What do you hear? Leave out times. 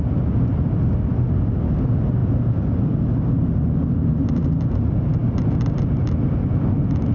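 Cabin noise of an N700 series Shinkansen running at speed: a steady, loud low rumble and rush from the car body, wheels on rail and passing air. Faint light clicks come now and then.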